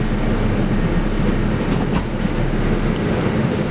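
Cabin rumble of a Mercedes-Benz O500LE city bus on the move, its OM936LA six-cylinder diesel running at low revs under the body and road noise. There is a single sharp knock from the bus about two seconds in.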